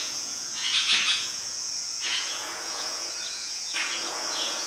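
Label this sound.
chalk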